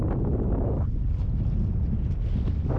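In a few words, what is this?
wind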